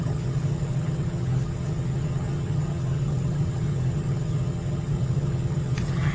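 A steady low hum with no other sounds over it.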